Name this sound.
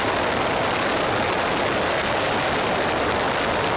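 wind noise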